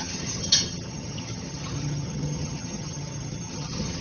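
Two light clinks of utensils against dishes, one at the start and one under a second later, over a steady low hum.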